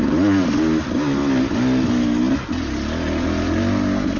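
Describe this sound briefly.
Dirt bike engine running under way on a trail, its pitch rising and falling with the throttle.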